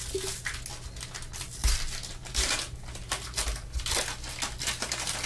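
Foil trading-card pack wrapper crinkling and tearing as it is ripped open, with a sharp thump about one and a half seconds in.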